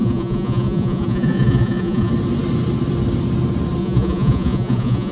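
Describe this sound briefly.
Hydraulic scrap metal baler running: the steady hum of its electric motor and hydraulic pump.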